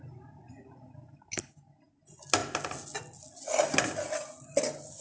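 Crackling, rustling handling noise with many sharp clicks, starting about halfway through after a near-silent start with a single click. It comes from hands working a shawarma and its paper wrapping on a metal tray.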